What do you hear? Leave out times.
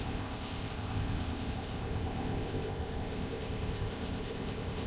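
Train running at a station, heard from inside the carriage.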